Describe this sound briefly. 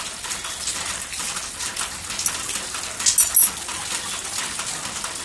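Steady rain pattering on a surface.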